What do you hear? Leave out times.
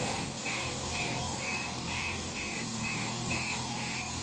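JCB backhoe loader's diesel engine running, its pitch stepping up and down as it works.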